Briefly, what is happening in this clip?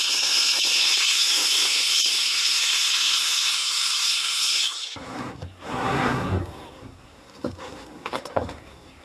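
A claw hammer nails a wooden wall stud, with about twenty sharp strikes in quick groups.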